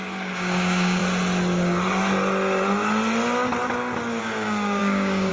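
A Honda's engine held at high, steady revs through a burnout, rising slightly in the middle and dipping briefly near the end before climbing again, over the hiss and screech of the spinning tyres.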